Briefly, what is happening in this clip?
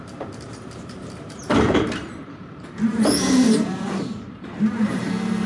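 Kalmar EC5-600 electric forklift.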